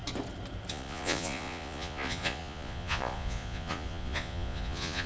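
Oil dripping and splattering from the opened-up Audi 4.2-litre V8 into a drain pan, with scattered metallic clicks and clinks of a ratchet working on the engine's bolts.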